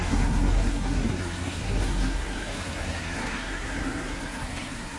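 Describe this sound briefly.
Cars passing on a rain-soaked street.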